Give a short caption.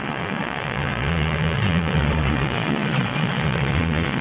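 Four-engined Avro RJ85 jet airliner taking off.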